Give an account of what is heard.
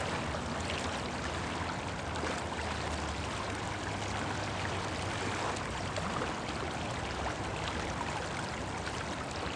Soundscapes > Nature
Sound of current in the Mapocho River, Chile.
Recording made in Chile, Santiago, on the Mapocho River, near the airport, at 6:00 pm, recorded with Zoom H6.